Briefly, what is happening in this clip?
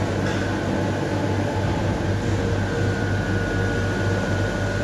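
Steady machinery hum: a low drone with a few steady higher tones above it, unchanging throughout.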